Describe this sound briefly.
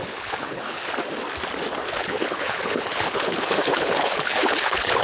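A dog bounding and splashing through shallow pond water on a retrieve, the splashing growing louder as it comes closer and ending as it reaches the grassy bank.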